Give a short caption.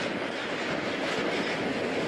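Double-stack intermodal freight train's well cars rolling past: a steady, loud noise of steel wheels on rail, with occasional clicks.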